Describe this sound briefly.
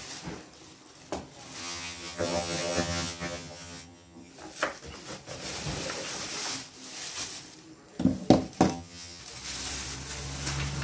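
Kitchen clatter of pots, dishes and utensils over a steady hiss like food sizzling or water boiling, with scattered sharp knocks.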